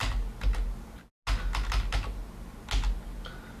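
Computer keyboard keys pressed one at a time, a few separate clicks about half a second to a second apart, over a steady low hum.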